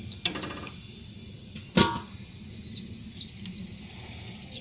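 A perforated steel slotted spoon clinks against a steel kadai twice, about half a second in and more sharply at about two seconds, with a brief ring each time. Lighter taps follow, over a steady sizzle of kachoris frying in hot oil.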